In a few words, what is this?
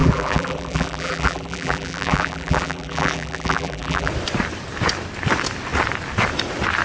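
footsteps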